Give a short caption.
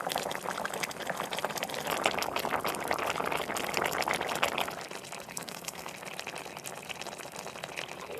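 Spicy red braising sauce of galchi-jorim (cutlassfish with radish and onion) boiling in a pot, a dense crackle of popping bubbles as the liquid reduces.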